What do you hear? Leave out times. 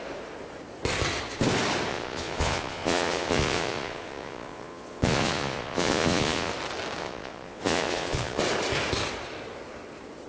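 Aerial fireworks shells bursting in quick succession: sharp bangs one after another, each dying away.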